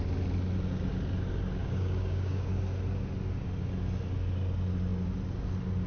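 Landscapers' gas-powered equipment running steadily and loud: an even low engine hum with a rushing hiss above it.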